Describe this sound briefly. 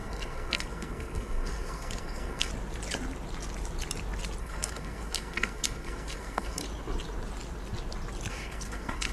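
People eating chicken biryani with their hands.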